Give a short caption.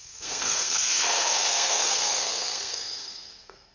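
Air hissing out of a Honda PCX 150 scooter tire through its open valve stem after the valve core is removed.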